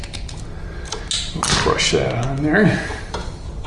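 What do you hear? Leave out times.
Scattered clicks and snips of a hand wire crimper/stripper and of electrical wires and connectors being handled, over a steady low hum.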